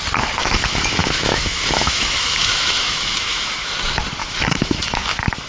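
Running footsteps on a dirt and leaf-covered forest trail: irregular thuds and crunches in two clusters, over a steady hiss.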